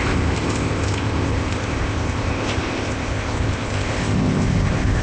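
Water pouring in a steady stream from an electric kettle into a stainless steel pot of crab, filling it for hotpot broth.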